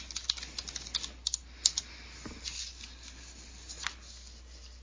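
Typing on a computer keyboard: a quick run of keystrokes for about two seconds, then a few scattered clicks.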